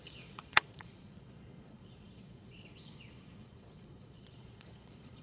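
Baitcasting reel clicking twice, sharply, just under half a second in as it is put back in gear after a cast. After that, birds chirp over a steady outdoor background.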